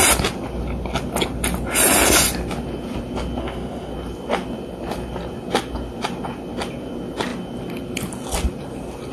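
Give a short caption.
Someone eating instant ramen with chopsticks.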